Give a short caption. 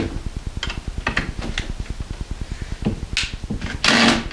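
Hand socket ratchet being worked in short strokes on a tight bolt at the back of a Ford 4.6 V8. A few light ticks come first.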